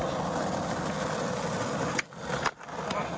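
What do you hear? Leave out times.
Skateboard wheels rolling steadily over pavement, broken by several sharp clacks of the board hitting the ground.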